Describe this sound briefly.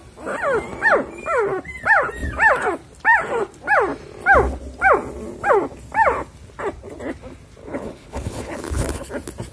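Week-old Australian labradoodle puppy crying.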